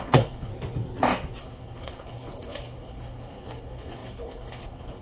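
Trading cards and packs being handled on a desk: a few sharp taps in the first second or so, then light scattered clicks.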